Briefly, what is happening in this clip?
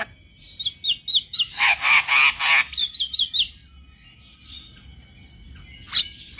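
Male Javan myna singing.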